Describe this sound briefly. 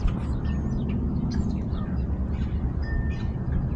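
Birds chirping faintly over a steady low rumble.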